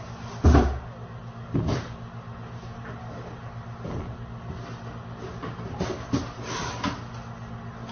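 A cardboard shipping box being handled on a metal table: a heavy thump about half a second in, another knock a second later, then lighter knocks and scrapes as the box lid is lifted open. A steady low hum runs underneath.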